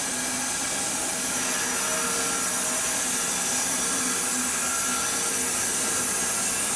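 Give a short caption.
Homemade bandsaw mill sawing through a large elm log: the blade cutting with a steady, even hiss and a faint hum of the running mill beneath.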